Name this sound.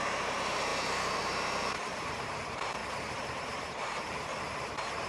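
table saw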